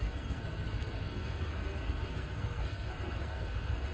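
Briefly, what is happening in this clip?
Steady low rumble of a motor vehicle running.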